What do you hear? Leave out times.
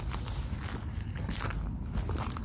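Footsteps crunching on loose gravel, with irregular crunches all through.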